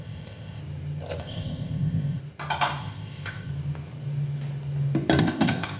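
A metal cake tin set down inside a pressure cooker with a few light metal clinks, then the pressure cooker's lid fitted and closed with a louder metal clatter near the end. A steady low hum runs underneath and stops just before the lid goes on.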